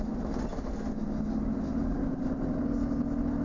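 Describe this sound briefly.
Inside a Dennis Enviro 200 single-deck bus on the move.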